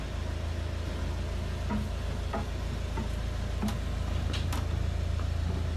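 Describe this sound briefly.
Boat's inboard diesel engine idling with a steady low rumble, just after a glow-plug start. Over it come scattered knocks and clicks of footsteps on the boat's steps and deck.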